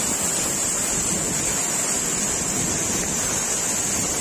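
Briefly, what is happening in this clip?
Waterfall pouring onto rocks and a pool, a loud, steady rush of water.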